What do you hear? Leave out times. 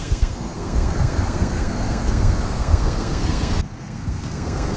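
Steady rushing of a small waterfall and stream cascading over rock ledges. It drops away briefly a few times.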